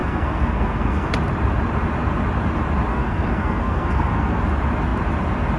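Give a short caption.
Steady cabin noise of an Airbus A330-300 in flight: the even rush of airflow and engine drone heard from inside the cabin.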